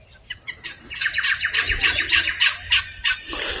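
A bird calling in a quick run of short, high notes, about six a second, starting about a second in and lasting a couple of seconds.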